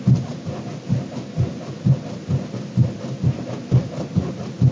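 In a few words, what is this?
footsteps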